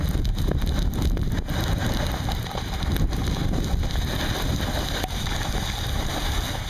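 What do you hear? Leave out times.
Wind buffeting a Flip HD camera's built-in microphone while snowboarding downhill: a loud, steady rushing rumble.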